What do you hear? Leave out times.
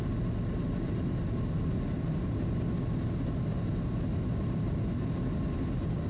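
Steady cabin noise of a Boeing 737 in flight, heard at a window seat over the wing: a loud, even low rumble of engines and rushing air with a faint steady whine.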